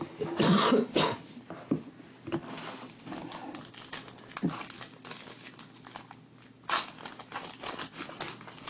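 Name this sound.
foil wrapper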